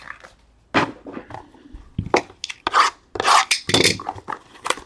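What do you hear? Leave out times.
Trading-card pack packaging being torn open and crinkled by hand, with irregular crackling and rustling and short clicks of cards and cardboard being handled.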